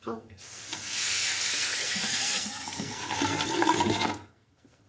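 Water from a bathroom sink tap runs for about two seconds, then splashes more unevenly for another two seconds, then stops.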